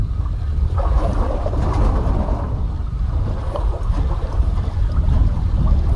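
Wind rumbling hard on the microphone aboard a small boat at sea, with a rougher rushing noise over it from about half a second in.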